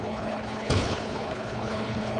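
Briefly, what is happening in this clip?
A steady, even mechanical hum runs under the rink sounds of inline hockey play. A handful of sharp knocks and clacks, from sticks and puck striking each other or the boards, cut through it.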